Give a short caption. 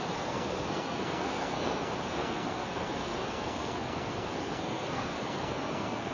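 Heavy wind rushing over the microphone of a camera on a motorcycle at road speed, with the motorcycle's engine underneath.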